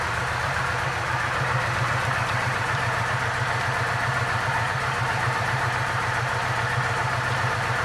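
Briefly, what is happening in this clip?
Kawasaki Vulcan 1600 Nomad V-twin engine idling steadily after being started.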